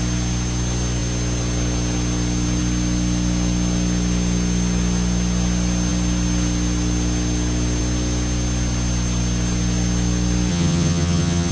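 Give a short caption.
Steady, faint electrical hum with a thin high-pitched whine and an even hiss, unchanging throughout. This is an empty soundtrack carrying only the background noise of the recording and transfer, with no other sound.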